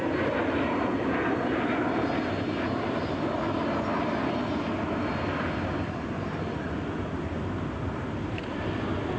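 Twin-engine Boeing 767 jet airliner climbing out after takeoff: a steady, low jet-engine rumble at takeoff thrust, easing off slightly in the second half as the aircraft draws away.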